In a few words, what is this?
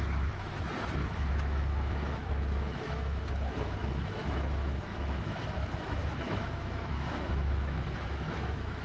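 piling rig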